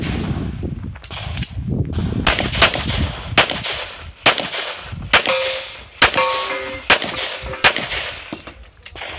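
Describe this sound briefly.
Pistol shots fired during a practical shooting stage: many sharp reports, often in quick pairs.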